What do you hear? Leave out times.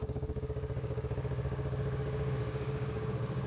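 Kawasaki Z650 RS's 649 cc parallel-twin engine idling steadily and loudly through its stock exhaust, just after being started.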